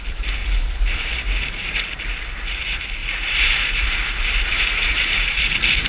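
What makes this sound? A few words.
skis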